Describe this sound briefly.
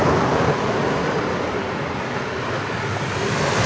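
A motor vehicle passing close by.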